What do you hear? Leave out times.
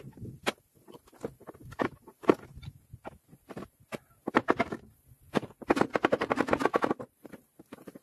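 Irregular knocks, taps and clicks of hand work on a wooden well frame and its log windlass.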